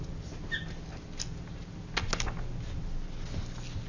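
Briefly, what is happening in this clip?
Papers rustling and pages being handled at a table, with scattered small taps and clicks over a steady low hum.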